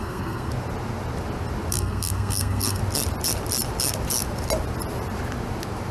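Hand socket ratchet clicking in a quick run of about nine strokes, roughly four a second, then one sharp click, as a bolt on the excavator's hydraulic filter cover is worked.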